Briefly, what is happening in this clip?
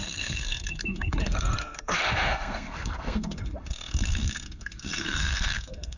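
Spinning fishing reel being cranked in bursts under the load of a heavy fish, its gears and drag ticking and ratcheting.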